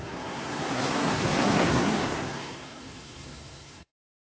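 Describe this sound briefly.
A small sea wave washing up onto a sandy shore, swelling to a peak and easing off as it draws back.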